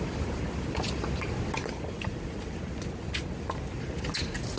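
Tennis ball struck by racquets and bouncing on a hard court during a rally: a series of sharp pops, the loudest a close pair about two seconds in. A steady low rumble of wind on the microphone runs underneath.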